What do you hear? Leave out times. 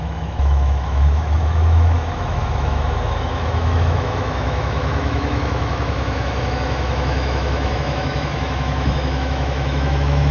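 KiHa 47 diesel railcar pulling into a station: wheel and brake squeal with rolling noise as it comes in.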